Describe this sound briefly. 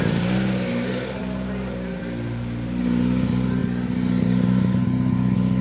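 Rallycross car's engine running.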